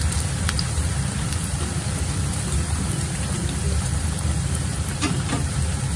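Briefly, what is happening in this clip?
Battered vegetables deep-frying in hot oil, a steady crackling sizzle over a low, even hum.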